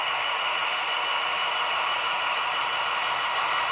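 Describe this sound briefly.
HO scale model diesel locomotive running slowly along the track: a steady engine-like sound with a whirring, rattling undertone that holds at one pitch and level throughout.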